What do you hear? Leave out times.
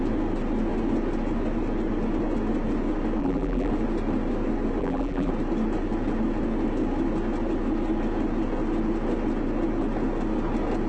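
Electric yam pounding machine running, a loud steady mechanical noise with a constant low hum beneath it.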